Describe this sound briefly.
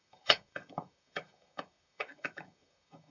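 A dozen or so sharp metallic clicks and taps at irregular intervals as a screwdriver works the steel parts of a century-old mortise door lock loose.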